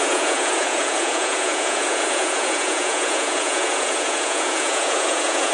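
Nissan X-Trail's QR20 four-cylinder engine running at idle, a steady, even whirr with no change, during a warm test run after a top overhaul.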